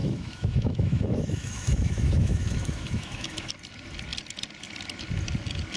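A 16 mm scale live steam locomotive runs along garden railway track, heard from a camera in its cab. There is an uneven low rumble with wind on the microphone, and scattered light clicks of the wheels on the rails.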